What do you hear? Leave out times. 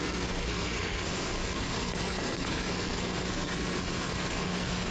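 Steady hiss with a low hum, the noise floor of an old video recording, with a few faint knocks of arms against a wooden kung fu training dummy.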